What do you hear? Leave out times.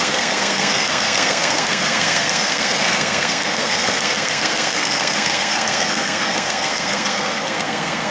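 Steady rolling rumble of a long rake of Märklin H0 hopper wagons running on Märklin M-track, with metal wheels on stamped metal rail.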